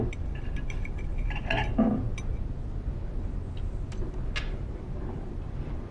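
Knife and fork clinking against a plate as a meal is eaten: a handful of separate clinks, the loudest about a second in.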